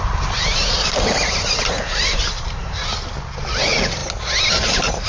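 Electric motor and gears of an FTX Ravine RC rock crawler whining in short rising bursts, about four of them, as the throttle is blipped on a dirt trail, over a low wind rumble on the microphone.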